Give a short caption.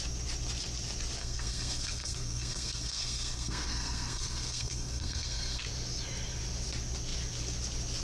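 Tarot cards being handled: faint taps, clicks and a brief rustle as the cards are shuffled and laid out, over a steady low hum.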